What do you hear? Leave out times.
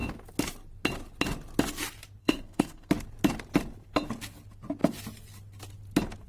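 Pestle pounding burned phone circuit boards in a mortar, crushing the brittle boards.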